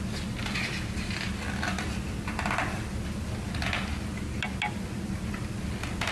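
A hardcover picture book being handled and its page turned: soft paper rustles, two sharp clicks close together about two-thirds of the way through, and a louder rustle near the end as the page goes over.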